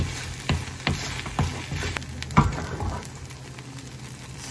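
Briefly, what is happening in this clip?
Kimchi fried rice sizzling in a nonstick frying pan on a gas burner while a wooden spatula stirs it, knocking and scraping against the pan now and then.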